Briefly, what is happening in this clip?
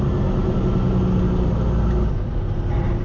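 John Deere S680 combine harvester running: a loud, steady machinery drone whose tones shift in pitch a few times.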